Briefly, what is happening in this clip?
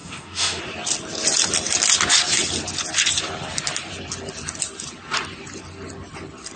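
Thin protective plastic film being peeled off a glass phone panel: crackling, tearing rasps that come in irregular bursts, with handling of the sheets in between.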